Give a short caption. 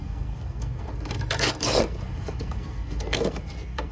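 Nylon cable ties being pulled tight around a wiring harness: four short ratcheting zips.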